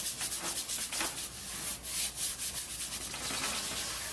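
Paintbrush scrubbing umber oil paint onto a canvas in quick up-and-down strokes, a scratchy rubbing repeated several times a second.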